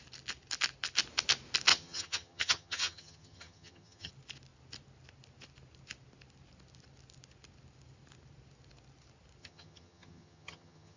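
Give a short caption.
Soft clay being pulled apart and stretched by hand.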